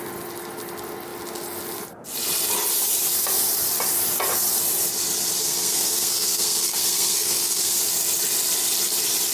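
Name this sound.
frying oil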